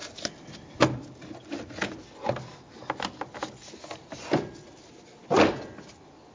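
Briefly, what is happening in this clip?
Volkswagen Jetta's plastic dual cooling-fan shroud being wiggled free and lifted out of the engine bay: irregular plastic knocks, clicks and scraping as it rubs past the radiator and hoses.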